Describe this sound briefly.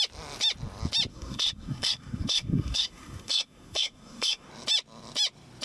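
Gunnison's prairie dog barking.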